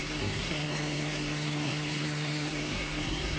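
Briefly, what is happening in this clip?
Hiller helicopter's engine and main rotor running steadily, heard close beside the engine bay as a loud, even hum that does not change in pitch.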